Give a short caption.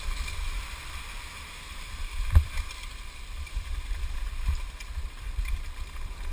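Downhill mountain bike (Scott FR30) descending a rough dirt trail at speed: a steady low wind rumble on the helmet-camera microphone, with the bike knocking and rattling over bumps. There are several sharp knocks.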